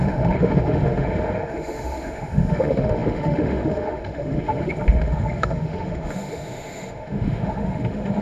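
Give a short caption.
Scuba regulator breathing heard underwater.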